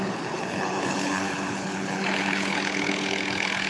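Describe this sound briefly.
Helicopter with a tree-trimming saw boom slung beneath it, hovering and moving slowly.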